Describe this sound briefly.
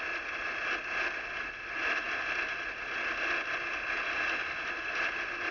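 Ultralight aircraft's engine and propeller droning steadily in flight, mixed with the rush of wind through the open cockpit.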